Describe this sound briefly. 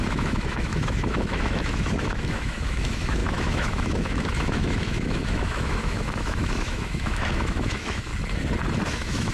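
Steady rushing wind buffeting the microphone, with no pauses or distinct knocks.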